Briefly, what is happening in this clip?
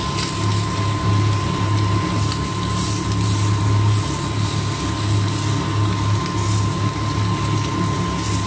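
Thin pork strips sizzling on the ridged plate of an electric grill.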